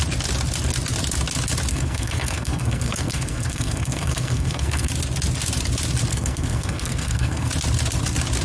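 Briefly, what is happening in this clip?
Birch logs burning, crackling with irregular sharp pops and snaps, some louder than the rest, over a steady low rumble of the fire.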